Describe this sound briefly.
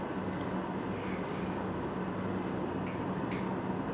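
Steady hiss and hum.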